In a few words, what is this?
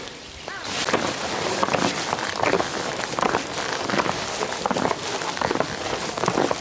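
footsteps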